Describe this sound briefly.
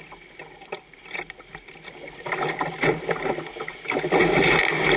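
Kayak paddle strokes dipping softly into slow river water.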